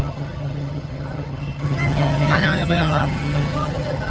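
Busy street noise dominated by a motor vehicle's low, steady engine hum close by. The hum grows louder about two seconds in, and a voice talks over it.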